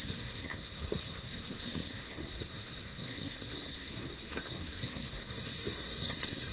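Night insects singing: high, ringing trilled notes repeating about every second or so, which the caption takes to be suzumushi (bell crickets), over a steady higher insect hum. Light crackling of a campfire underneath, with one sharp click near the end.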